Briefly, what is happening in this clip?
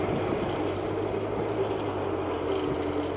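Forage harvester chopping maize for silage, heard as a steady engine drone with a constant low hum.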